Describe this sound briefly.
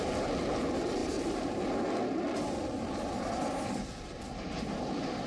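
Twin engines of a carrier fighter jet at full afterburner as it launches off the deck.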